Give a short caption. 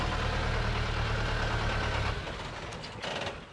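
Diesel engine of a heavily loaded Thaco logging truck running under load as it crawls through deep mud.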